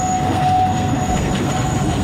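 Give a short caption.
Alishan Forest Railway train running, heard from inside a carriage.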